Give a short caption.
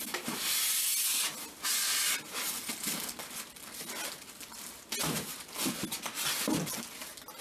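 Packaging being handled: foam packing inserts rubbing and knocking and a plastic wrapping bag rustling as a sewing machine is worked out of its box.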